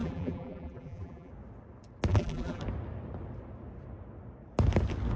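Aerial firework shells bursting: three loud booms about two and a half seconds apart, each followed by a long rumbling echo that fades away.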